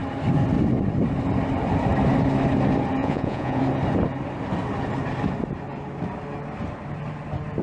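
A 1907 Schlick-built S-type heritage electric tram with a trailer car passing close by: wheels rumbling and knocking on the rails over a steady low hum. It is loudest over the first few seconds and fades as the tram moves away.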